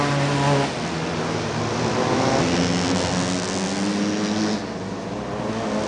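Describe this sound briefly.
Several winged outlaw karts racing on a dirt oval, their engines rising and falling in pitch as they rev on and off through the turns.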